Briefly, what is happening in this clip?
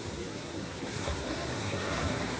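Ocean surf breaking and washing up a sandy beach, a steady rushing, with wind rumbling on the microphone.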